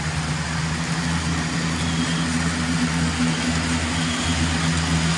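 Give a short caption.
Model trains running on layout track, with a steady motor hum and wheel noise.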